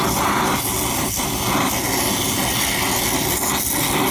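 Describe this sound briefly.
Brazing torch flame hissing steadily on a copper joint of a new liquid-line filter drier, over a steady mechanical hum.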